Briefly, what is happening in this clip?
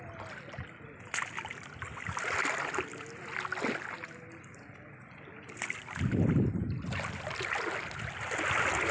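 Water splashing, sloshing and dripping as a fishing net is hauled up out of shallow lake water, in irregular bursts.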